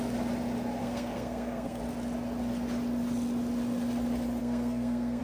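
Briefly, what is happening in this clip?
Steady electrical hum of store machinery: one constant low tone with a deeper hum beneath it, unchanging throughout, broken by a few sharp clicks and knocks.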